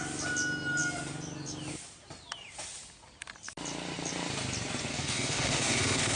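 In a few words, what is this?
road traffic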